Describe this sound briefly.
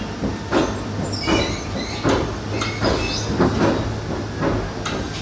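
Commuter train cabin.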